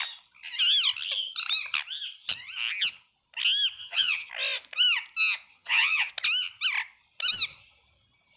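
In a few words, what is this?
parrot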